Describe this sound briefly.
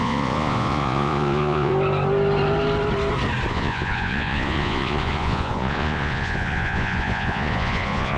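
Drift car's engine revving up and down repeatedly over the continuous hiss of tyres skidding as it slides through a turn.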